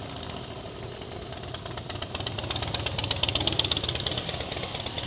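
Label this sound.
motorcycle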